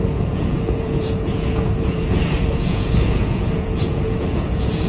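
R188 subway train running along the track, heard from inside the cab: a steady low rumble of wheels on rail, with a steady mid-pitched hum through it that breaks off briefly now and then.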